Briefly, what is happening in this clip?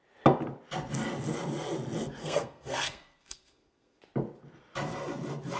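A metal jack plane with a cambered iron taking shavings along the edge of a hardwood board.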